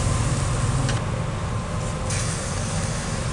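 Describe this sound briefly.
Eel fillets grilling on a wire grate over gas infrared burners: a steady low rumble with faint sizzling, and a few sharp clicks of steel tongs against the grate.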